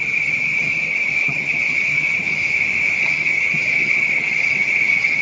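Night insects, crickets by the sound of it, chirring in a continuous steady high-pitched chorus.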